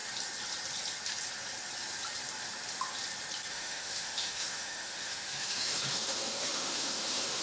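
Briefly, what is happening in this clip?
Bathroom sink tap running warm water, splashing over a CD being rubbed under the stream to rinse off toothpaste.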